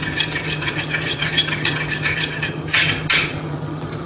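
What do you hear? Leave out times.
A metal spoon stirred quickly inside a metal ladle, clinking rapidly as cornstarch slurry is dissolved in a little soup.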